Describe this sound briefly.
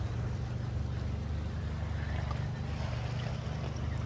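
Can-Am Defender side-by-side's engine running at a steady low drone while under way.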